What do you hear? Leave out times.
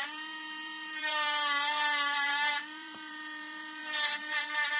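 Mini rotary engraver pen running with a high whine, its pitch sagging slightly as the fine bit is pressed into the wooden knife handle.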